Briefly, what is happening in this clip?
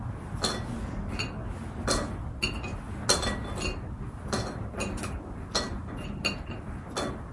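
Chopsticks clicking and tapping against a plate as small pieces are picked up one at a time.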